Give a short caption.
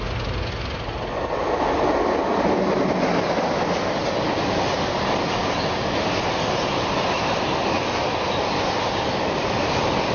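A long freight train running through a station at speed, its wagon wheels clattering steadily over the rail joints for most of the clip.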